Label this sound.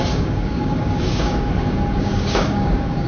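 knife cutting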